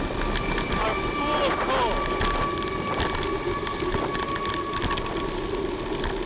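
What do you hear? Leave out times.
A freight train of empty coal hopper cars rolling past, a steady rumble and clatter of wheels on rail.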